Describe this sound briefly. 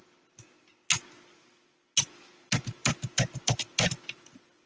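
Typing on a computer keyboard: runs of quick key clicks with short pauses between them, entering a new password.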